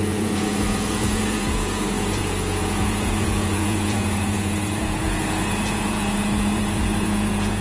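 A vehicle engine running steadily: a constant, even hum that holds its pitch and loudness throughout.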